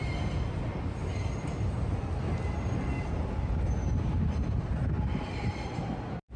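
A train running: a steady low rumble with faint high-pitched tones above it, cut off abruptly near the end.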